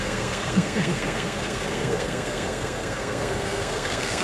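Maruti Gypsy safari jeep running at low speed as it approaches on a muddy track, under a steady noise, with brief voices in the first second or so.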